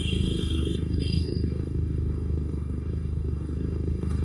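SRK 400 motorcycle's engine and exhaust running at a steady, unchanging speed, a deep pulsing exhaust note.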